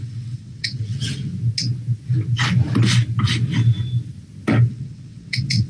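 About a dozen light, irregularly spaced clicks of a computer mouse, over a faint low hum.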